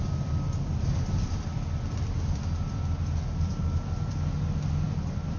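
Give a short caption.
A bus running at speed, heard from inside the cabin: a steady low engine and road rumble, with a faint high whine that drifts slightly in pitch and a few light rattles.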